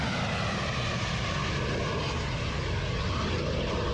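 Rocket motor of a ship-launched missile burning just after launch: a loud, steady rushing noise with a slowly falling sweep in its tone as the missile climbs away.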